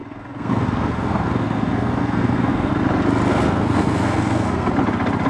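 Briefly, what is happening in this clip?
Royal Enfield Himalayan's 411 cc single-cylinder engine running while the motorcycle rides over a rough dirt track.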